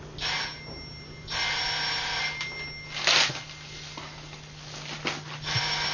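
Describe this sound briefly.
Landline telephone bell ringing.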